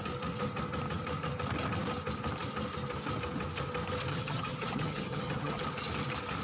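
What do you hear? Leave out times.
Kubota ZT140 horizontal single-cylinder diesel engine on a two-wheel walking tractor running steadily under way, with a fast even knocking beat.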